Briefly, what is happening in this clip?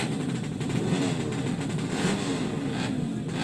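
Drag-race motorcycle engine revving hard and repeatedly, its pitch rising and falling with each throttle blip, with a few sharp cracks among the revs.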